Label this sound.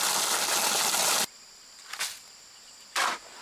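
hose water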